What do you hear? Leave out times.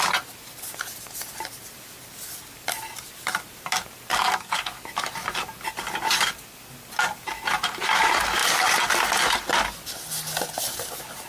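Paper and craft materials being handled on a desk: three spells of rustling and scraping, separated by scattered light clicks and taps.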